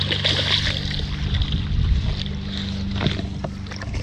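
A hooked bass thrashing and splashing at the pond surface close to the bank as it is reeled in. There are scattered splashes, the strongest a little after three seconds in, over a steady low hum, with wind buffeting the microphone about two seconds in.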